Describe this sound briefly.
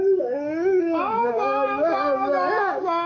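A Rottweiler 'talking': a long run of howl-like moans and yowls sliding up and down in pitch.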